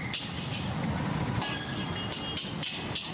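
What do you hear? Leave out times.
Metal spatula clanging and scraping against a large wok as noodles are stir-fried, over the steady sizzle of the food on a gas burner.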